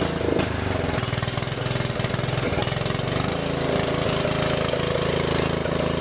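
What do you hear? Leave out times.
Craftsman R110 riding lawn mower's engine running steadily, just after being started.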